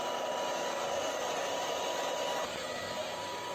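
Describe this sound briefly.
Handheld hair dryer blowing steadily with a thin, steady whine as it dries a wet boxer dog's coat.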